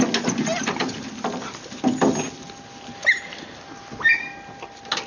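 Rabbit-hunting dogs giving short high whines, twice about halfway through, amid scattered knocks and rustling.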